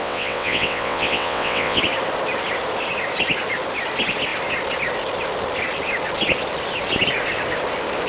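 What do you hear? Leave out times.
Forest ambience with small birds chirping again and again and a few sharp clicks.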